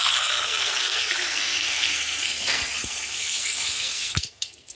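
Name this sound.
water tap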